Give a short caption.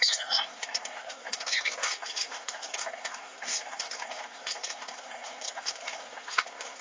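Plastic Lego bricks clicking and knocking as they are handled, sorted and pressed together, many small sharp clacks at an irregular pace, with a few short high squeaks.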